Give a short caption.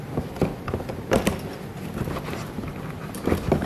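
Light knocks, clicks and rubbing as poles are slid into the carry straps along the side of a folded sled and pressed into place.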